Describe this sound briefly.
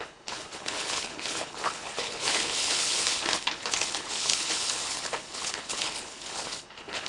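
Plastic mailing bag rustling and crinkling as a parcel is opened by hand and its contents are slid out.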